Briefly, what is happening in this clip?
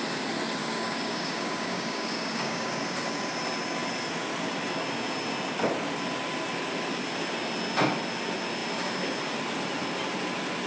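Automatic mung bean cake frying line running.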